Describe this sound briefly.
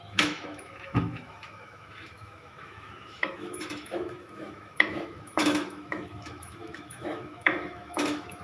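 Wooden spatula stirring a thick yogurt masala in a metal kadhai, with a run of sharp knocks and scraping strokes against the pan.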